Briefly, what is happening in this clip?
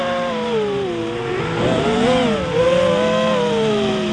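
Quadcopter electric motors and propellers whining, the pitch rising and falling with the throttle.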